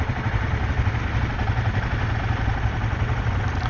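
Royal Enfield Himalayan 450's single-cylinder engine idling steadily at a standstill, a low, fast-pulsing throb.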